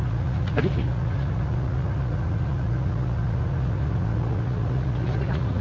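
Steady low drone of an engine running, with a brief click about a second in.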